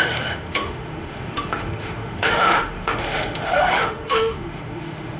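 Metal spatula stirring thin sambar in a metal pot: several irregular scrapes and clinks of the spatula against the pot, stopping about four and a half seconds in.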